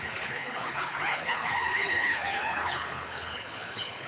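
A gamecock crowing once, starting about a second in and lasting about a second and a half, over a steady background din.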